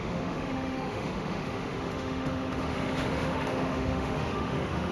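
Kaohsiung MRT train standing at the platform with its doors open: a steady hum and hiss of the train and station, with a few faint clicks about three seconds in.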